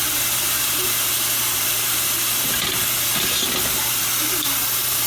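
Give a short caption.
Hot fat hissing steadily in a stainless steel skillet.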